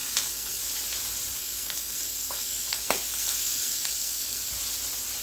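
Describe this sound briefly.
Peppers, tomatoes and herbs sizzling steadily in a stainless steel skillet.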